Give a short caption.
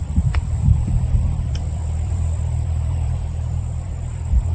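Wind buffeting the microphone in a low, uneven rumble, with a steady high-pitched insect trill and a few faint clicks.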